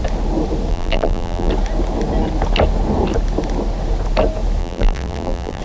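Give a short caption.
Footsteps on dry dirt.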